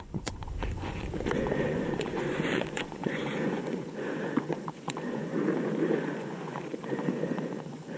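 Two sharp clicks about half a second apart near the start, then steady rustling and crunching of dry grass and ghillie-suit gear with scattered light clicks, as someone crouches and moves through dead grass.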